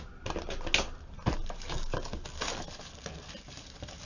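Clear plastic shrink wrap being torn off a cardboard trading-card hobby box and crumpled in the hand: irregular crinkling and crackling with a few sharp rips, the loudest near the start and about a second in.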